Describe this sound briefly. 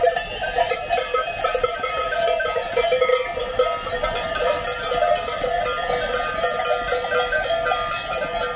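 Many cowbells on a herd of cows walking past, clanging together in a continuous, overlapping jangle.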